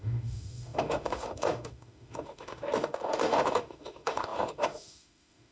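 Clear plastic blister tray crinkling and clicking as small plastic figure parts are handled and lifted out of it: a run of light taps and rustles that stops about a second before the end.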